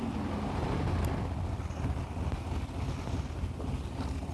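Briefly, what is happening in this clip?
Fishing boat's engine running under way.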